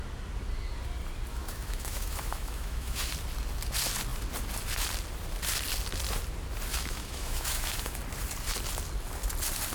slow walk through the nice garden landscape between Beermanstr. and Kieffholzstr., along a newly build strange sanctuary for lizards. never sen one here before though.
Sonic exploration of areas affected by the planned federal motorway A100, Berlin.
(SD702, DPA4060 binaural)
17 May 2013, 16:40